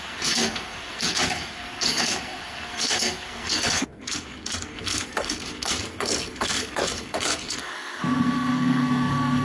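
Sharp mechanical clicks from a 3D-printed gear-driven screw separator and feeder, about one a second at first, then two or three a second after a brief break. Near the end the clicking gives way to a steady machine hum.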